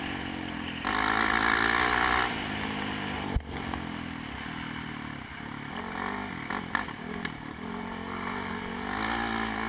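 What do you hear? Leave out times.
ATV engine revving up and falling back again and again as the quad is ridden hard along a rough dirt trail.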